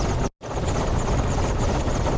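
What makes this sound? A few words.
helicopter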